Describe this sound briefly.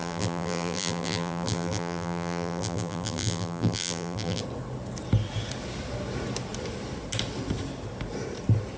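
Plastic Lego bricks being handled and pressed together: irregular clicks and snaps.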